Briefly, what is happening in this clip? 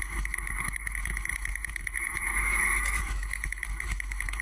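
Mountain bike rolling fast over a rough dirt trail, heard through a body-mounted action camera: a heavy steady rumble of wind and tyre noise with constant clicks and knocks as the bike and camera jolt over bumps.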